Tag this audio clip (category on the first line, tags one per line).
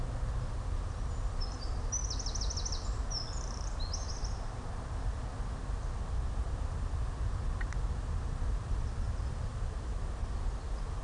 Soundscapes > Nature
phenological-recording
meadow
field-recording
alice-holt-forest
nature
raspberry-pi
soundscape
natural-soundscape